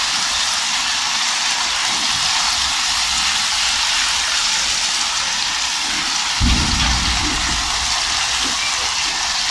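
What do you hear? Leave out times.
Tomatoes, green chillies and garlic frying in an aluminium karahi: a steady sizzling hiss, with a few light clicks and a low knock along the way.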